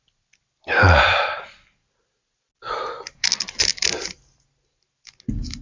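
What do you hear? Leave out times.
A man breathing hard and sighing, out of breath after a set of leg exercises.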